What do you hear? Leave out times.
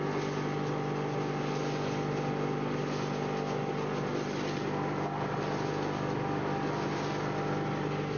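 Electric vibrating table running with a steady, unchanging hum, shaking plastic moulds of wet concrete to compact the mix for curb stones.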